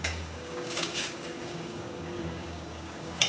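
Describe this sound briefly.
Kitchen dishes and utensils clinking and knocking during cooking prep.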